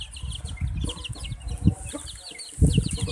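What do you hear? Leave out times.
Chicks peeping constantly in quick high chirps while a hen clucks to her brood.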